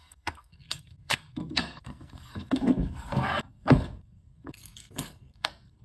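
Glass perfume bottles and other small items being picked up and set down: a run of sharp clicks, clinks and knocks, with a rustling stretch around three seconds in and a louder knock just before four seconds.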